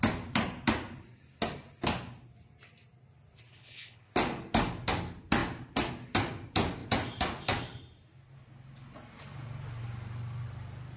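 Repeated sharp blows on a padlocked metal door latch, struck with a cloth-wrapped hard object in an attempt to break the lock. A quick flurry of strikes comes first, then a couple more, then after a pause a run of about ten at roughly three a second. Over the last few seconds a low steady hum follows.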